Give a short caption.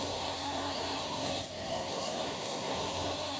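Tabata 32 cc two-stroke backpack brush cutter running steadily at high speed as its eight-line nylon head cuts tall grass.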